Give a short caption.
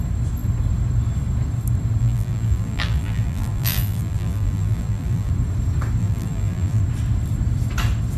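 A few scattered light clicks and taps as a stone dental cast is picked up and a brush is worked over it with separator, over a steady low hum.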